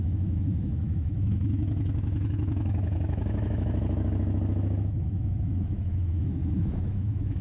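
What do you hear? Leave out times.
Motorcycle engine pulling up a winding mountain road, its pitch rising and falling again and again as the throttle opens and closes through the bends.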